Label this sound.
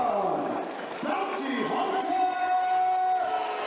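announcer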